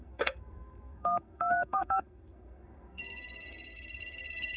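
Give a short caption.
Payphone being dialed: about five short touch-tone keypad beeps in quick succession.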